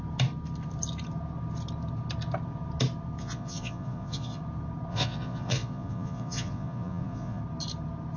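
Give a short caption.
Eggs being cracked one at a time into a metal muffin pan.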